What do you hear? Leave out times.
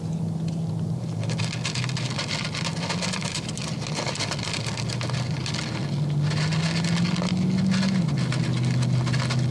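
Whitetail bucks feeding from a trough right by the microphone: a dense crunching and clicking of feed being chewed and nosed about.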